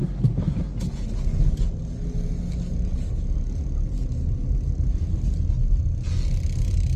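Steady low rumble of a car driving, heard from inside the cabin: engine and tyre noise on the road, with a few light knocks. About five and a half seconds in, a brighter hiss joins it.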